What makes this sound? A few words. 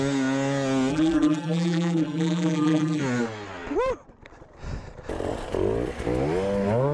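dirt bike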